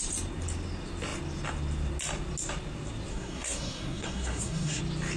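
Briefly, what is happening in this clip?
Metal forks clicking and scraping against a plate as cooked chicken is pulled apart into shreds, in irregular sharp clinks.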